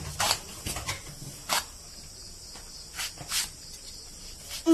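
Brinjal being sliced against a boti blade: about six short, crisp cuts at irregular intervals, the last one near the end the loudest.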